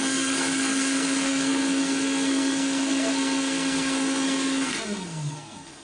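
Small electric blender motor running at a steady high speed, grinding broken chocolate sandwich biscuits into powder. About five seconds in it is switched off and winds down with a falling pitch, followed by a short click near the end.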